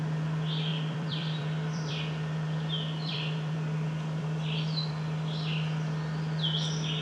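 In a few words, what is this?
songbird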